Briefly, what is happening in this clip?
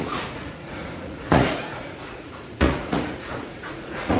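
Boxing gloves striking gloves, arms and headgear in sparring: irregular thuds and slaps.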